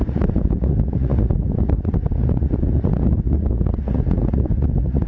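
Steady low rumble of a car driving slowly, heard from inside through a windscreen dashcam: engine and tyre noise, with many small clicks and rattles over it.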